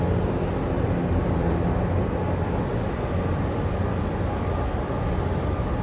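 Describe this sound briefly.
Low, steady engine drone of a 2,190 TEU container ship under way at harbour speed, passing close by.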